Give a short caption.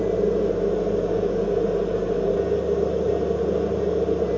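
Hot air rework station blowing a steady rush of air onto a phone logic board, heating a boost coil to lift it off a donor board.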